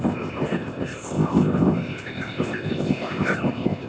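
Jet engine noise from an F/A-18 Super Hornet's twin General Electric F414 turbofans during a slow pass, heard under the steady chatter of a large crowd of spectators.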